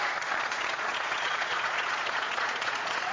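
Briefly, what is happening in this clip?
Audience applauding, with a voice or two calling out over the clapping.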